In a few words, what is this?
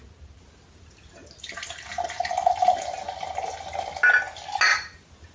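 liquid pouring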